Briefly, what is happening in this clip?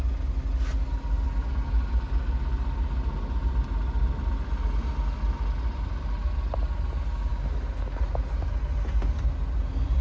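Suzuki Carry kei truck's 660 cc K6A three-cylinder engine idling steadily, heard from inside the cab as a low, even rumble.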